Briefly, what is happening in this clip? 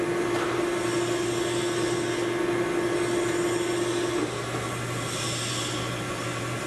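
Poreba heavy-duty engine lathe running.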